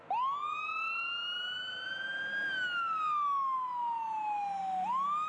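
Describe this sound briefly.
Fire engine's sirens.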